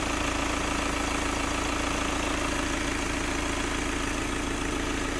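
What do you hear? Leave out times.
2013 Volkswagen Passat's TDI diesel engine idling steadily at the open engine bay.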